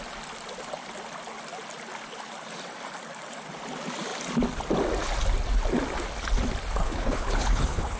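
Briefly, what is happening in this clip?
Shallow river water running over gravel in a steady rush.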